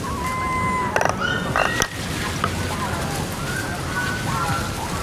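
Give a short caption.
Monkey calls.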